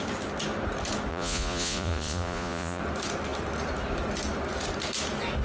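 Three plastic Pyraminx puzzles being twisted quickly, their layers turning with a stream of quick, irregular clicks.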